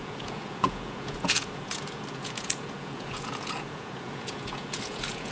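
A few light clicks and scratchy rustles, the sharpest about half a second in and just under one and a half seconds in, over a steady low room hum, as a cat noses around a cardboard box and a dangled toy.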